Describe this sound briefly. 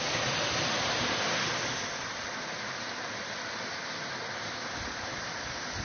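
Small waterfall pouring onto rocks.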